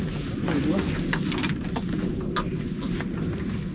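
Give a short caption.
Metal buckles and rings on a donkey's pack saddle clinking and jingling in scattered sharp clicks as the straps are undone and the saddlebags lifted off.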